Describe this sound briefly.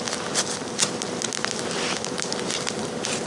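Wood campfire of sticks and branches crackling, with irregular sharp pops and snaps.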